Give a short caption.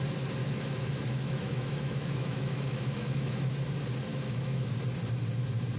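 Boeing 717's rear-mounted Rolls-Royce BR715 turbofans at low power, heard inside the cabin as a steady hum.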